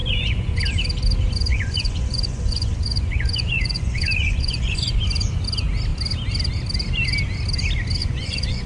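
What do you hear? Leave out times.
Nature ambience of insects chirping in a fast, even pulse, with many quick bird chirps over it and a steady low rumble underneath.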